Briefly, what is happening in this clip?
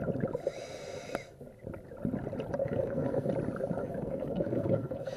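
Scuba diver breathing through a regulator underwater.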